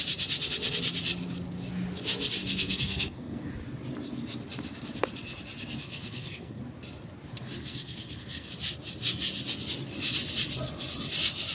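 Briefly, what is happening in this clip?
Dry cement powder being shaken through a stainless-steel mesh sieve.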